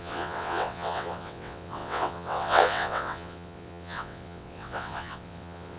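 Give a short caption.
A hooked crappie splashing at the surface and water sloshing around a hand as the fish is landed: irregular splashes.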